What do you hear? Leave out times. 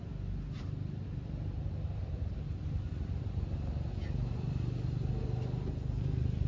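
A steady low engine rumble, with a couple of faint short chirps over it.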